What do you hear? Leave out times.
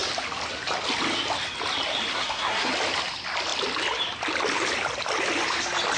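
Feet wading through shin-deep floodwater: irregular sloshing and splashing of the water with each step.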